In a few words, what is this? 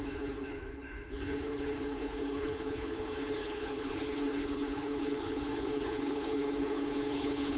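steam whistle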